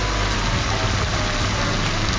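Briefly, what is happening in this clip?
Marinated chicken pieces sizzling steadily in hot oil with fried onions in a pan, over a low steady hum.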